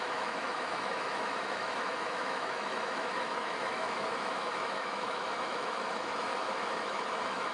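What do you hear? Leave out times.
Handheld gas torch burning with a steady rushing hiss of flame, heating a tool-steel blade to cherry red for hardening before the quench.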